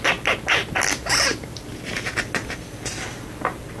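Pages of a paperback picture book being turned and handled: a quick run of paper rustles and crinkles for about a second and a half, then a few faint ticks.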